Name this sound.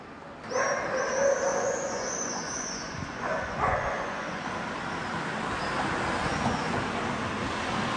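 street ambience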